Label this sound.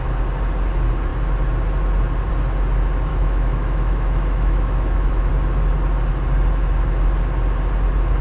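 fan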